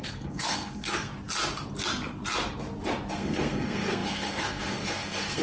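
Close-up crunchy chewing of a raw green vegetable. The bites crunch about twice a second from about half a second in, then come more slowly.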